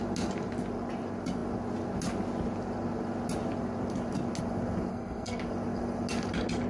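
Popcorn kernels popping in a covered stainless steel saucepan, sharp pops knocking against the glass lid. About a dozen pops come at uneven intervals over a steady hiss, sparse as the batch nears done.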